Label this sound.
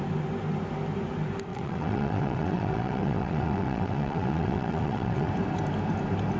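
machine hum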